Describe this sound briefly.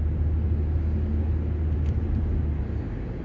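Car engine and road noise heard from inside the cabin while driving.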